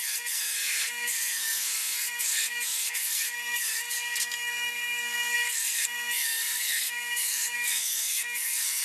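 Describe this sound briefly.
Bench grinder running with an old pocketknife's metal held against its spinning wheel: a steady motor hum under a rough scraping hiss as the grime is cleaned off.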